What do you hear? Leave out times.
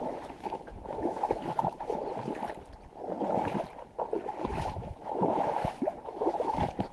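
A person walking through wet marsh.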